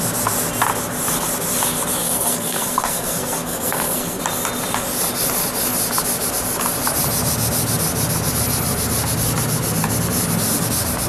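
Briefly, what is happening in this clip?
Handheld whiteboard eraser rubbing across a whiteboard in repeated wiping strokes, with scattered light clicks.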